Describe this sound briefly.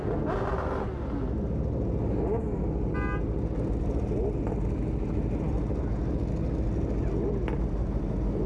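Several superbike engines running together, a deep, continuous exhaust rumble with repeated throttle blips that rise and fall in pitch.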